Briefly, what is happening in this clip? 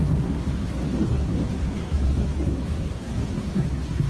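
A long rolling peal of thunder over a steady downpour of rain.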